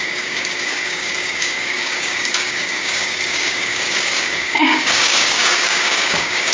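Melted butter sizzling faintly in a saucepan on a gas hob as digestive biscuit crumbs are poured in from a plastic bag. About four and a half seconds in, a sharp ringing knock on the pan, then a second or so of rustling and scraping as a wooden spoon goes in.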